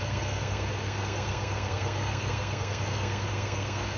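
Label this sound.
machine hum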